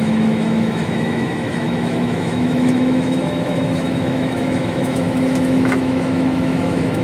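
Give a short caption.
Airbus A320's jet engines and cabin rumble heard from inside the passenger cabin.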